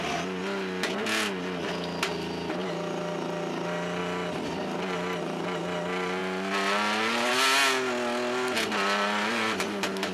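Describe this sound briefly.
Hyundai Genesis Coupe Pikes Peak race car's engine revving up and falling back again and again as the driver goes on and off the throttle, heard from under the car with heavy road and wind noise.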